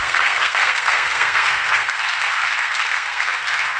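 Audience applauding, steady clapping that grows a little quieter toward the end.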